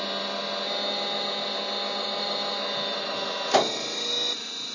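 Electrohydraulic unit of a paving machine running with a steady hum while it lowers the machine from its transport wheels onto its drive tracks. A short clunk comes about three seconds in, and the hum drops away about a second later.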